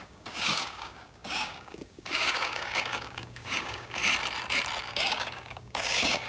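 Sharper Image Thunder Tumbler toy remote-control stunt car driven over carpet in short spurts: its electric motors whirring and its wheels scuffing and scraping the carpet in repeated surges.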